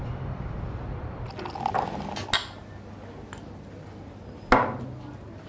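Beer being drunk from glasses at a table: liquid sounds with a few sharp glass knocks, the loudest about four and a half seconds in.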